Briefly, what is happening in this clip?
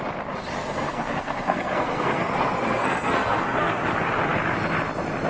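A low-flying helicopter passing close.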